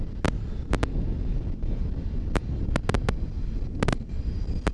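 Wind buffeting the microphone, a loud steady low rumble, with irregular sharp clicks or taps scattered through it, some coming in quick pairs.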